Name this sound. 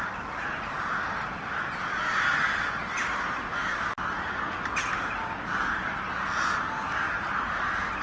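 crow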